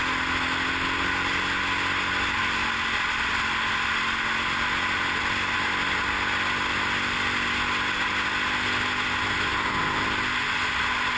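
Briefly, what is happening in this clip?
Honda XR650 single-cylinder four-stroke dirt bike accelerating at speed.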